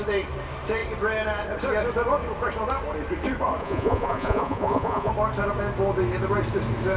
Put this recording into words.
british motorcycle grand prix 2019 ... moto grand prix free practice four ... and commentary ... copse corner ... lavalier mics clipped to sandwich box ...